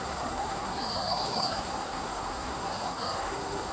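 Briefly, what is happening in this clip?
Birds calling.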